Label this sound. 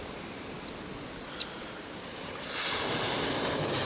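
surf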